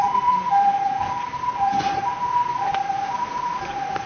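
Two-tone hi-lo siren, alternating between a higher and a lower note about every half second and slowly easing off in loudness.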